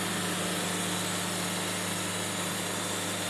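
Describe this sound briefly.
Wood-Mizer LT70 Super Wide bandsaw mill running steadily, its engine and band blade sawing through a sassafras cant.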